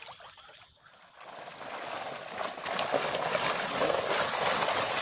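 Water splashing as men wade and haul a net with Nile tilapia thrashing in it. The opening second is faint, then the splashing builds about one and a half seconds in.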